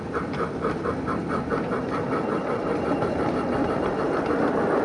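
Battery-electric ride-on model steam locomotive and its train rolling downhill on track, coasting without throttle on the brakes. A rapid even beat of about five a second runs over a rumble that grows louder as the train gathers speed.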